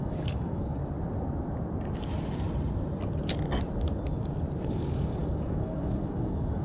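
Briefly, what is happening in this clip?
Steady, unbroken high-pitched chorus of crickets trilling, over a low rumbling noise, with a few faint clicks.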